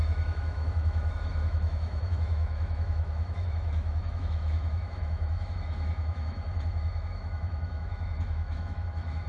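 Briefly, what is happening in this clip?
Two diesel-electric freight locomotives running light past at close range: a heavy engine rumble with a high whine on top.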